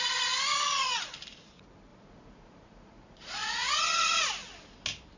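Caged mini toy quadcopter's four small motors spinning up to a high whine, holding for about two seconds and dying away, then spinning up again after a short pause. A sharp knock near the end.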